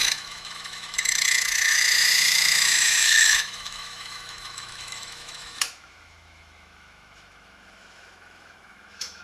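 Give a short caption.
Electric motor spinning a Scotch-Brite deburring wheel.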